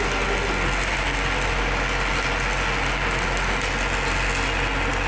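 Shielded metal arc (stick) welding: the electrode's arc crackling and spitting steadily, over a steady low hum.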